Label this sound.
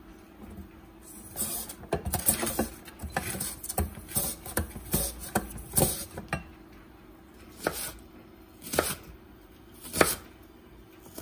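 kitchen knife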